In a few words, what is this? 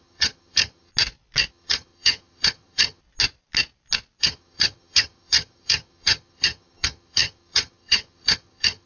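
ticking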